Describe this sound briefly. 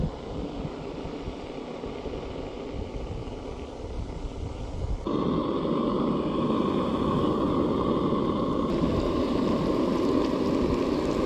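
Fish fillets sizzling and bubbling as they deep-fry in hot oil in a steel pan on a small camp stove, a dense loud hiss that fills most of the stretch.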